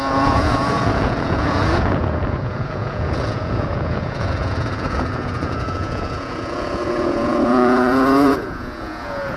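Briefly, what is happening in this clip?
2001 Honda CR125R two-stroke single-cylinder motocross engine revving hard in repeated surges: the pitch climbs through each pull and drops back as the throttle shuts or the gear changes, about half a dozen times.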